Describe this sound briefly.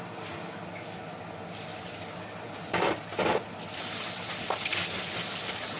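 Water splashing and dripping into a stainless-steel sink as chopped cabbage and pumpkin are rinsed in a plastic colander. A few sharp knocks and clatters sound.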